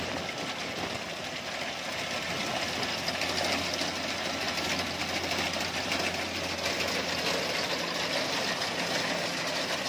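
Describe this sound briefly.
Kubota rice combine harvester running steadily as it cuts rice, its engine drone mixed with the noise of the cutting and threshing gear.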